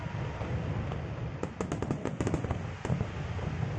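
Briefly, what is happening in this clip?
Large aerial fireworks display.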